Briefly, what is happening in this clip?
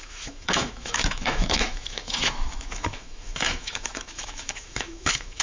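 A deck of tarot cards being hand-shuffled, the cards flicking and snapping against each other in an irregular run of short clicks.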